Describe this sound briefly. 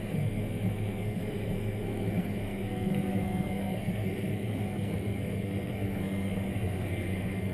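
Engine of a tractor pulling dirt pans (scrapers), running loud and steady, heard from inside the cab.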